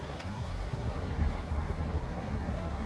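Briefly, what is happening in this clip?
Steady low rumble of a car on the move, road and engine noise heard from inside the vehicle.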